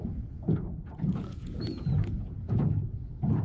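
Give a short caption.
Water slapping and sloshing against the hull of a small metal boat, with irregular knocks and bumps from movement in the boat.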